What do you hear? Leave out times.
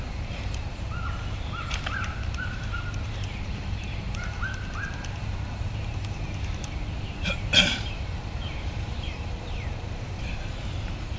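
Outdoor ambience of birds calling, with a few short rising chirps, over a steady low background rumble.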